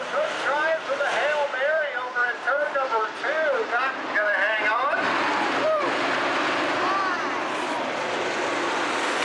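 Pack of dirt-track modified race cars running at speed, their V8 engines swelling and falling in pitch over and over as they go through the turns. About five seconds in, the sound becomes a steadier, noisier drone.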